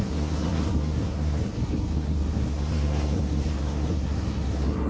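Dinghy's motor running steadily while under way, a low even hum, with wind buffeting the microphone and a wash of water noise.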